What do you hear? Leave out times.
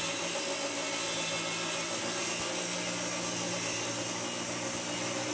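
Power saws cutting wood. First a bandsaw slices a log into a disc.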